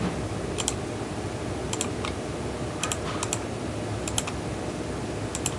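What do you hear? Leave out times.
Sparse clicks and short runs of keystrokes on a computer keyboard.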